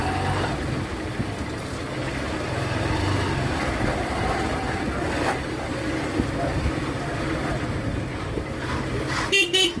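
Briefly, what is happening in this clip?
Motorcycle engine running at low speed through the whole stretch, its low hum swelling and easing as the throttle is opened and closed.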